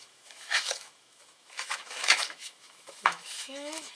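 Paper pages of a flute practice book being leafed through: a few short papery rustles and flicks.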